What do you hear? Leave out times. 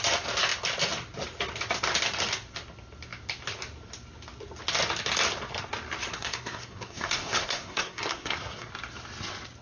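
Plastic packaging crinkling and rustling in irregular bursts of quick crackles.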